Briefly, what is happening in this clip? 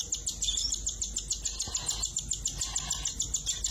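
Cockatiel chicks giving rapid, high-pitched begging calls while a parent feeds them beak to beak.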